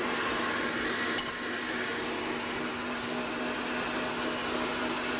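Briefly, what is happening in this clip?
Electric stand mixer running steadily, its whisk beating eggs, sugar and oil in a stainless steel bowl.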